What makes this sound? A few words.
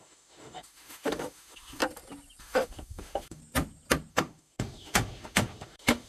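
knocking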